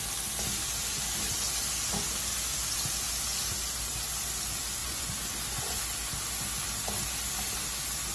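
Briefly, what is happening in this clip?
Lobster meat frying in oil in a nonstick pan: a steady sizzle with a few faint pops.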